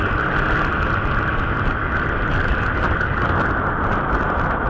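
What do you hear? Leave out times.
Motorcycle engine pulling hard uphill, its pitch rising through the revs and dropping back at gear changes several times, under a steady rush of wind over the microphone.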